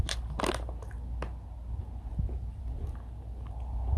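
A man chewing a mouthful of MRE granola with milk and blueberries: a few sharp crunches in the first second and a half, then quieter chewing.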